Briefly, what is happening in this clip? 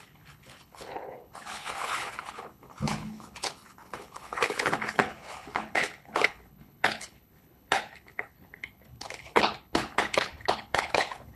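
Hands handling silicone pop-it fidget toys and a squishy on a tabletop: a long, irregular run of taps, clicks and soft knocks with crinkly handling noise.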